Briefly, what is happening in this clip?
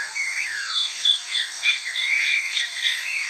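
Birds chirping and calling: many short, overlapping sweeping chirps and whistles.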